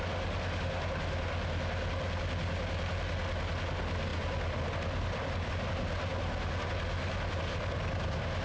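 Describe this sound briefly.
Large engine of a wood chipper running steadily at an even pitch.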